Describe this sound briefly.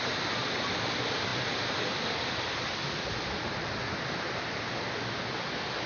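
Steady rush of water cascading over rock from a waterfall and its rocky stream.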